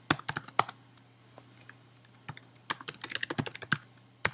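Computer keyboard typing: quick runs of keystrokes, a pause of about a second and a half, then another fast run and a last single keystroke near the end.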